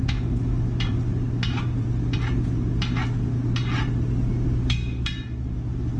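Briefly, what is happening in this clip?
A propane burner running steadily under a disco wok of boiling water.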